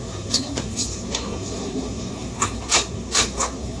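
A few light plastic clicks and knocks from handling a CRT television's power plug and front-panel controls, the two loudest close together about three seconds in, over a faint steady room hum. No power-supply sound or degauss thump comes from the set: it is dead.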